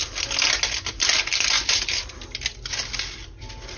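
Plastic clicking and rattling as a small building-brick toy police truck is handled and turned over in the hands. There is a quick run of irregular clicks and clatters, busiest in the first two seconds, then softer.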